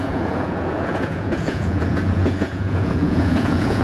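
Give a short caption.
Passenger train running along the line, heard from aboard: a steady rumble of the coach's running gear with wheels clattering over the rail joints.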